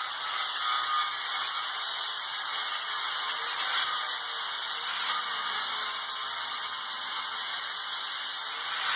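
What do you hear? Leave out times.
Handheld electric angle grinder with its wheel grinding steel, cleaning up the metal and throwing sparks.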